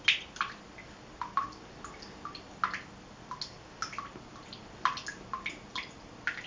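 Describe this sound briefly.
Water dripping from a bathroom faucet into the sink basin.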